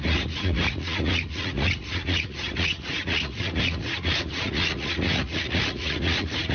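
Hand saw cutting through a log in quick, even back-and-forth strokes, about four a second.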